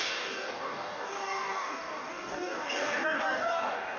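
A sharp smack of a futsal ball struck hard, ringing out in the echo of a large sports hall and dying away within about half a second, followed by players' shouts.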